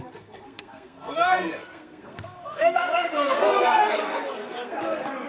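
Several voices shouting and calling out over one another on a football pitch, with a short burst about a second in and a louder, longer burst of overlapping shouts from about two and a half seconds in.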